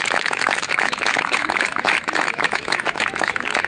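Audience applauding: many hands clapping in a dense, irregular patter at the close of a karate form.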